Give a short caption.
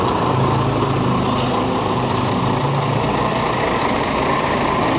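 Heavy articulated trucks driving slowly past one after another, their diesel engines running.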